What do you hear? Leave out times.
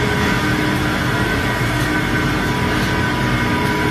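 Wide-belt sanding machine running steadily as stainless steel fence panels are fed through on its conveyor: a constant machine drone with several held whining tones.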